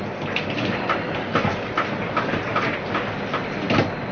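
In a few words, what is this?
rain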